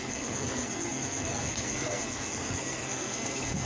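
A cricket chirping in a steady, fast pulsing trill with brief breaks, and a couple of soft low bumps near the end.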